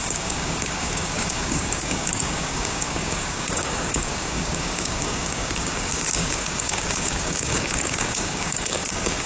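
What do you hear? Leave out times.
Foil and plastic packaging of an instant noodle cup crinkling and tearing as the seasoning sachets are opened and emptied. It comes in three spells of crackling.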